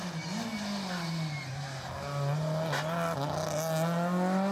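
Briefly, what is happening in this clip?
Rally car engines at hard throttle: a rally car accelerating out of a hairpin with its revs climbing and dropping back through quick gear changes.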